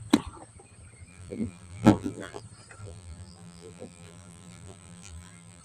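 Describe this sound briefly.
A handful of sharp knocks and wet clicks as a hand rummages through a plastic tub of freshly caught small catfish, shrimp and leaves.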